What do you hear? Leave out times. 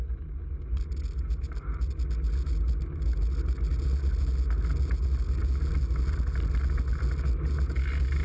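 Steady, loud wind rumble buffeting the microphone of a camera on a moving road bike.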